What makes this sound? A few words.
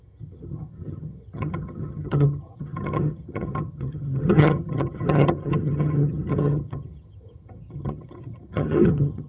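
sewer camera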